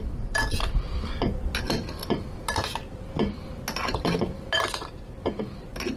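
A spoon knocking and clinking against a dish as mashed cranberries with sugar are stirred and scooped: a string of irregular clinks, about two a second.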